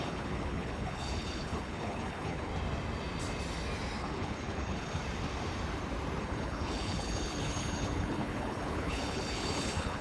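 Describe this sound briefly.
A train running on the rails with a continuous low rumble.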